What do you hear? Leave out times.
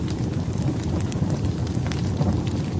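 Fire crackling: a steady low rumble with scattered sharp pops.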